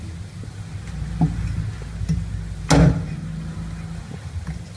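Meat cleaver chopping a goose carcass on a round chopping block: a few light knocks, then one heavy chop about three seconds in and another at the very end.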